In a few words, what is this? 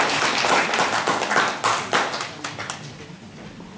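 applause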